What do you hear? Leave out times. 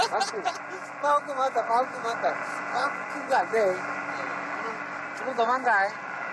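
Men talking and laughing over the steady drone of a small fishing boat's engine.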